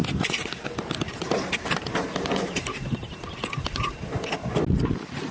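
Irregular scratching, scraping and light knocking of a thin stick digging into dry, sandy soil.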